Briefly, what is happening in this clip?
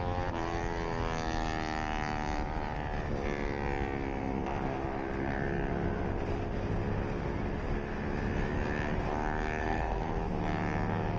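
Several Honda Click single-cylinder scooter engines running together on a racetrack, their pitches rising and falling and crossing as the scooters speed up, slow and pass one another over a steady engine drone.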